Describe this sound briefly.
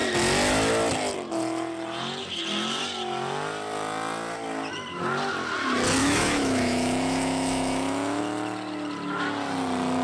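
Cammed Chevrolet Camaro's LS V8 revving hard, its pitch swinging up and down as the rear tyres spin and squeal in a smoky burnout and donuts.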